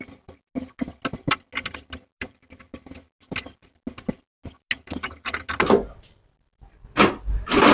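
Scattered light clicks and taps of a screwdriver and cable being handled in a metal meter box and against its DIN-rail switch, then a brief rustling, scraping noise near the end.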